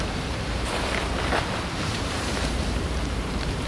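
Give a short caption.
Steady rushing noise of wind buffeting the microphone, with a couple of brief louder flurries.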